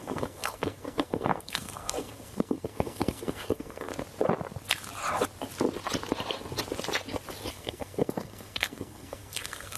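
Close-miked eating sounds of a woman taking spoonfuls of chocolate cake: biting and chewing with many sharp, irregular clicks and smacks.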